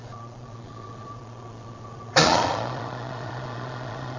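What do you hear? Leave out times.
Powered-up automatic edgebander giving a steady low hum.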